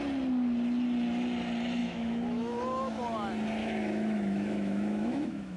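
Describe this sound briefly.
Diesel pickup truck engine held at high revs in a steady drone.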